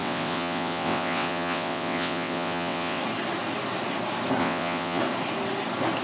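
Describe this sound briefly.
Tap water running steadily onto a fish on a cutting board, while a metal fish scaler scrapes off its scales in short strokes that stand out over the water now and then.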